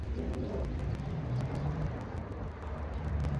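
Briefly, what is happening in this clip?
City street traffic.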